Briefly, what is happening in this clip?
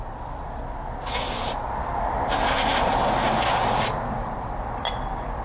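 Aerosol can sprayed through its straw nozzle onto a removed brake vacuum pump: a short hiss.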